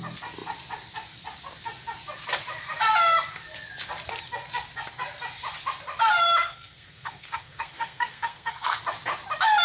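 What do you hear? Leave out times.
A chicken cackling.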